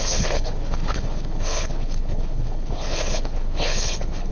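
Plastic fork scraping in a styrofoam takeout box as the box is handled: several short, scratchy scrapes and rustles.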